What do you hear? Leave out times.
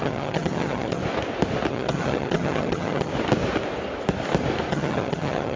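Fireworks display.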